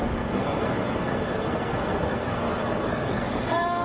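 E3 series Shinkansen train moving slowly along the platform, a steady running noise from its motors and wheels.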